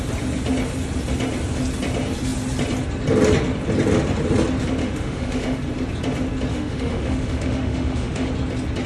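Electric stand mixer running steadily with a hum from its gear motor, creaming butter and sugar. A brief louder noise comes about three and a half seconds in.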